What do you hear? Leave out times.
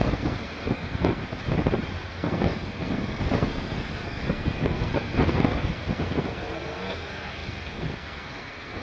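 Motorcycle riding at low speed through town streets: wind buffets the microphone in gusts over the running engine.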